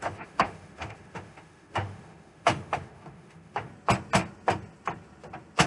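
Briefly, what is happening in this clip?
Meat chopper jabbing ground chuck against a nonstick skillet.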